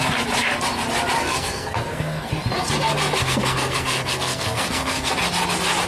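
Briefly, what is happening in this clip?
Shoe brush scrubbing a leather shoe in rapid back-and-forth strokes, a fast even rubbing of bristles on leather.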